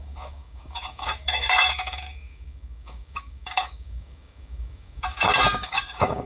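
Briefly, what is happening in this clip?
Pen-style rotary tool with a small grinding stone grinding down the rivets of a strap on a round sheet-metal plate, in four whining bursts.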